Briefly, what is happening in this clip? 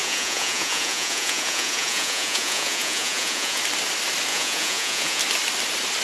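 Steady patter of rain on forest foliage.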